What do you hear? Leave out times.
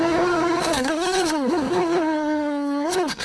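Small FPV quadcopter's motors and propellers whining steadily, as heard from its onboard camera.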